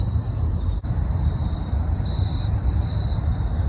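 Insects in an evening chorus, a steady high trill that does not let up, over a constant low rumble.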